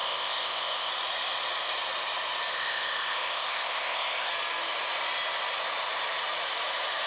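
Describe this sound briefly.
Wood router running steadily at high speed as the spindle of a CNC lathe, its bit milling a slot into a wooden workpiece: a continuous high whine over a dense rushing noise.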